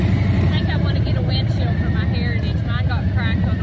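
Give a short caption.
Harley-Davidson V-twin motorcycle engine running steadily and loudly under way. Short wavering higher-pitched sounds come and go above it.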